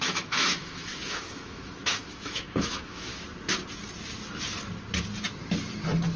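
Slow footsteps and scuffs going up stairs: irregular sharp knocks about a second apart, with rustling in between.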